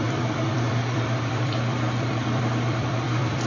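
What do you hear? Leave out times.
Steady low hum with an even hiss, the unchanging background drone of a machine such as a fan.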